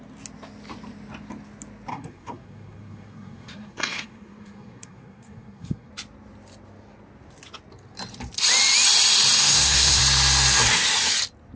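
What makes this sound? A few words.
drill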